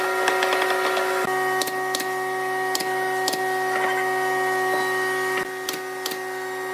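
Hammer tapping pine frame joints together in the first second or so, then single sharp shots of a pneumatic nail gun every second or so, over a steady whine with several tones.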